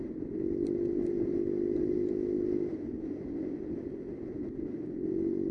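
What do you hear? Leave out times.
Motorcycle engine running steadily while riding at road speed, heard from a camera mounted on the bike.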